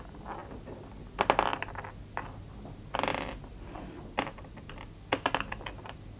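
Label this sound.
mahjong tiles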